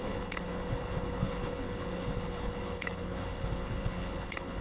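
Three single sharp computer mouse clicks, spaced a second or two apart, over a steady low hum.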